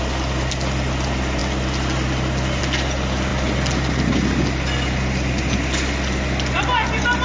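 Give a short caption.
Steady low drone of heavy engines running, the fire engines at a building fire, with scattered faint crackles over it.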